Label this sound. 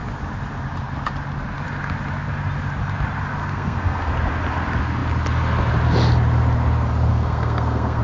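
vehicle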